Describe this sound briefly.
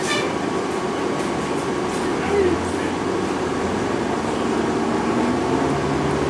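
Steady hum and drone inside a TTC transit vehicle stopped in traffic.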